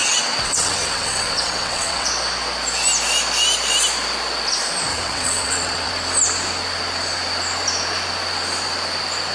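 Riverside ambience: the shallow river running over rocks as a steady hiss, under a steady high-pitched insect drone. Birds call over it, with short downward-sweeping chirps every few seconds and a brief twittering at the start and again around two and a half to three and a half seconds in.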